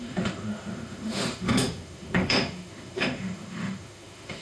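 Steel tongs clinking and scraping against steel gear blanks and the furnace opening as the blanks are loaded into a heat-treatment furnace. A handful of short, sharp metallic clinks, the loudest about two and a half seconds in.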